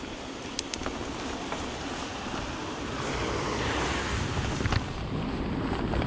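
Mountain bike ridden along a leaf-covered dirt trail: a steady rush of tyre noise and wind on the microphone, growing a little louder about halfway, with a few sharp clicks from the bike.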